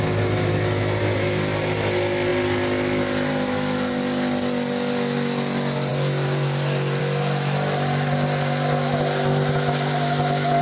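Pickup truck engine running hard at high revs under load while dragging a pulling sled on wet pavement. Its note steps up about five seconds in and is held there.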